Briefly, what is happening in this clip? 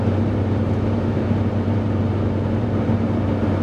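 Steady road and tyre noise with engine hum heard from inside a car's cabin at highway speed.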